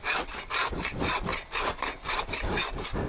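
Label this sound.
branches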